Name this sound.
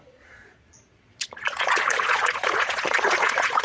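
water splashing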